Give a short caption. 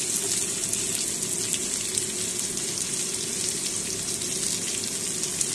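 Pointed gourd pieces sizzling in hot oil in a steel karai, a steady hiss.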